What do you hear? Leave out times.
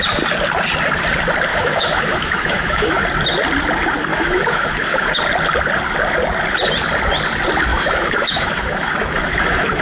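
Soft, steady rush of a shallow creek flowing over stones.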